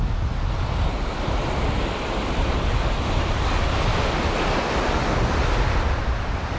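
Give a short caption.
Surf washing and foaming over a rocky shore reef, with wind buffeting the microphone in a low rumble.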